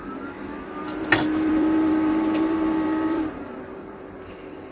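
Konica Minolta bizhub 363 copier starting up after being switched on: a steady machine hum of several held tones builds up, with a sharp click just over a second in. The loudest whirring drops off at about three and a half seconds, leaving a quieter steady hum as the machine begins to warm up.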